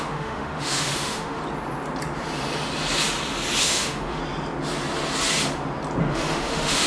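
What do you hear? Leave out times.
A person slurping instant ramen noodles.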